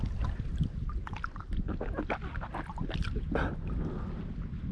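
Wind rumbling on the microphone beside the river, with water lapping and many small irregular clicks and knocks.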